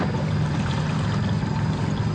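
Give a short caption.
Small boat's motor running steadily on the river, a low, even hum, with a light wash of water around the hull.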